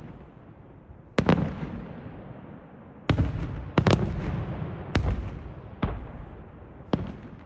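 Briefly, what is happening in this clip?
Aerial firework shells bursting in a long series of sharp bangs, each trailing off in a low rolling echo.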